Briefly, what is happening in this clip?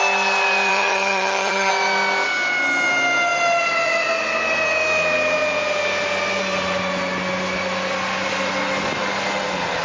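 Fire engine's mechanical siren slowly winding down in one long falling glide.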